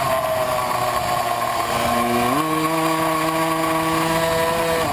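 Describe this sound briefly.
Tuned 70cc two-stroke engine of a Puch Maxi racing moped, heard from on board at high revs. The revs fall away as it slows for corners and climb back under throttle, several times.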